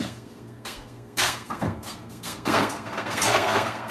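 Household movement noises: a single light knock about a second in, then short bursts of rustling and scraping, the longest near the end.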